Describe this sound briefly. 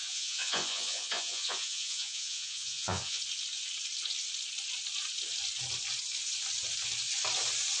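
Sliced bitter melon, onion and anchovies sizzling in oil in a wok, stirred with a wooden spatula that scrapes and knocks against the pan at irregular intervals.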